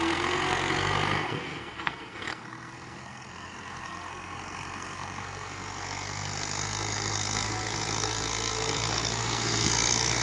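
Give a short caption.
Ghazi tractor's diesel engine running steadily while its front blade pushes soil.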